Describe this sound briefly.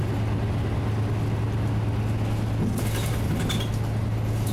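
Mitsubishi Fuso Aero Star KL-MP37JK city bus under way, heard inside the cabin: its 6M70 turbo diesel engine and road noise.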